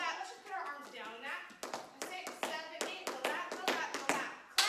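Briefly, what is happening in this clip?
Tap shoes striking a studio floor in quick, rhythmic runs of taps as a tap step sequence is danced, with a woman's voice over them for much of the time.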